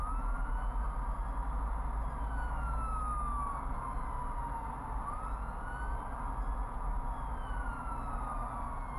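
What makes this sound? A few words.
siren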